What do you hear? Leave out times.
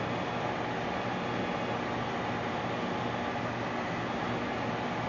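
Industrial compressor running steadily: a continuous mechanical hum with several held tones over a hiss, unchanging in level.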